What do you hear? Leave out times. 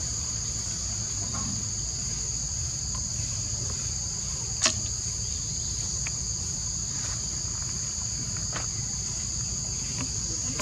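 Insects droning steadily at a high pitch, with a low rumble underneath.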